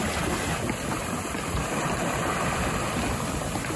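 Dragon's Caldron, a boiling hot spring, churning with a steady rushing, bubbling sound.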